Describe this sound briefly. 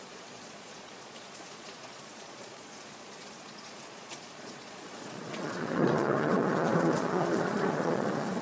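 Steady rain falling and pattering on a surface, with scattered drop ticks.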